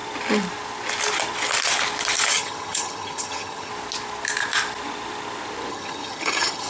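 Short, sharp crunches and clicks in scattered clusters as someone bites and chews kokuto peanuts, peanuts coated in Okinawan brown sugar.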